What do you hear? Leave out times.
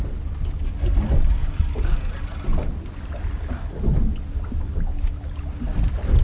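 Wind buffeting the microphone over water slapping against a small boat's hull, a low rumble that swells and dips irregularly.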